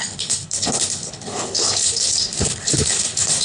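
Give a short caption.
Mustard seeds crackling and popping in hot oil in a non-stick kadai: a fast, irregular patter of sharp little pops as the seeds splutter.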